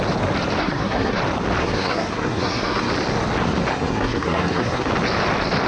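Wind buffeting a helmet-mounted camera's microphone during a downhill run on snow: a loud, steady rushing.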